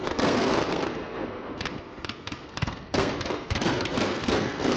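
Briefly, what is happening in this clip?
Fireworks going off in a loud, rapid barrage of bangs and crackling.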